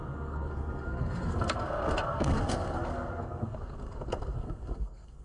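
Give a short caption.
Car crash heard from inside the car: road and engine rumble.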